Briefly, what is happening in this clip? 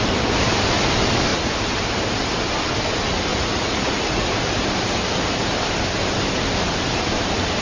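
Steady rush of water from a rocky mountain stream and small waterfall.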